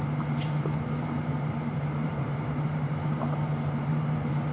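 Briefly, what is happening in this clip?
A steady low machine hum at an even level, with a few faint clicks over it.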